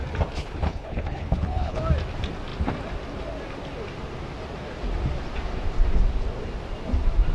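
Distant calling and shouting from players and onlookers across an open football ground, with no clear words. Wind buffets the microphone in low gusts in the second half.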